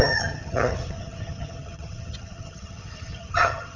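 A dog giving a few short barks, a couple in the first second and another near the end.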